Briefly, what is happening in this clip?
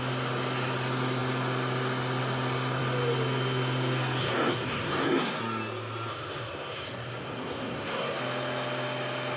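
Table saw running with a steady motor hum while wooden boards are fed through the blade, cutting noise coming and going with each pass.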